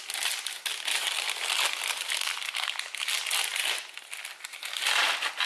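Small clear plastic zip-lock bag crinkling as it is handled, a fast run of crackles that grows loudest near the end.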